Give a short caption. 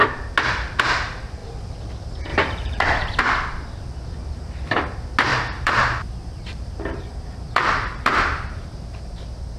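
Hammer blows on a wooden block held against a steel rack frame, knocking apart the frame members whose welds have been ground out.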